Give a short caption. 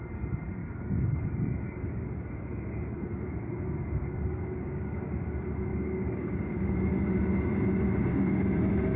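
Pacific National freight locomotive hauling a container train on approach.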